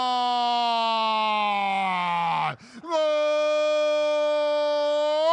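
A male football radio commentator's drawn-out goal cry, a long held "gooool" that slides down in pitch and breaks off about two and a half seconds in for a breath, then a second long held cry.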